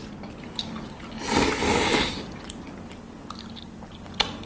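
A person slurping up a mouthful of instant ramyeon noodles: one slurp just under a second long about one and a half seconds in, then chewing, with a single sharp click near the end.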